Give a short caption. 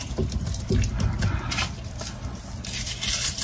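Sliced onion rings being dropped by hand into a stainless steel pan of chicken broth: faint, scattered small splashes and taps.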